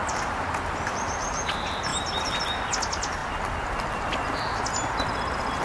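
Small birds chirping: quick runs of high notes about two seconds in and again around three seconds. Faint ticks of California quail pecking seed off a wooden picnic table run through it, over a steady rushing background noise.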